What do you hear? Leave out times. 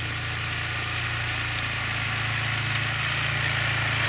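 Yamaha Kodiak 450 ATV's single-cylinder four-stroke engine running under load while plowing snow.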